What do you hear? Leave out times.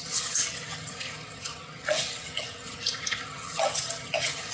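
Spatula scraping ricotta cheese out of a plastic tub into a stainless steel bowl: a few faint soft scrapes and taps over a steady low hum.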